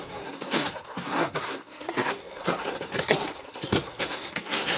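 Footsteps crunching and scuffing on loose rock rubble in a narrow mine tunnel, a stroke about every half second to second.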